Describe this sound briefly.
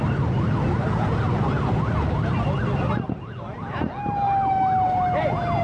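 Fireworks display.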